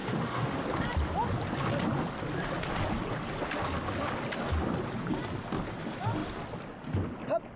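A two-person racing canoe under way: water rushing and paddles splashing, with wind on the microphone. The rush thins out about six and a half seconds in, and two sharp knocks follow near the end.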